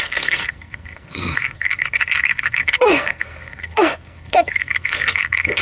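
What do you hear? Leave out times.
Small plastic toy pieces clicking and rattling as they are picked up and set down, with short sharp clicks scattered through. Voices can be heard in the background.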